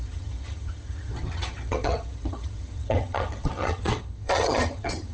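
Kitchen clatter of bowls and utensils being handled on a counter: scattered knocks and clinks, a sharp thump about four seconds in, then a quick flurry of clattering.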